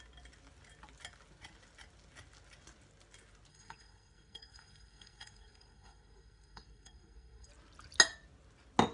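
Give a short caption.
Wire whisk stirring oat-flour pancake batter in a glass bowl.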